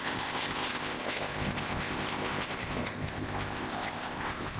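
Road-racing bicycles rattling over cobblestones as riders pass: a dense, steady crackling clatter of many small knocks.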